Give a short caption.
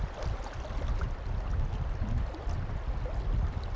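Creek water running steadily over a shallow rocky bed.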